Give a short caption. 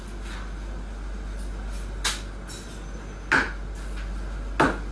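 Sharp clinks and knocks of a kitchen knife.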